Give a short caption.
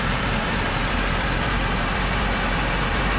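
Diesel engine of a loaded logging truck running steadily at idle.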